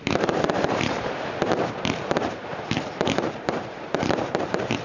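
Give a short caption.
Rubro 1.5 Minute Spectacle Box firework cake firing. A few single shots come first.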